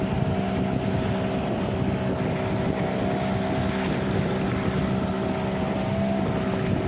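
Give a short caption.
Outboard motor of a river boat running at a steady speed, a constant drone with water and wind rushing over the microphone.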